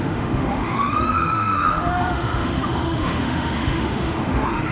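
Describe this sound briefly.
Riders screaming on a drop-tower ride as the seat ring comes down.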